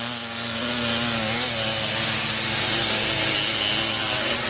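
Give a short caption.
Small two-stroke moped engines buzzing and revving on a dirt track, their pitch wavering up and down with the throttle.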